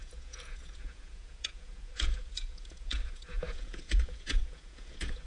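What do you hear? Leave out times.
Ice axe picks and crampon points striking brittle waterfall ice: irregular sharp knocks and cracks at a slow, uneven pace.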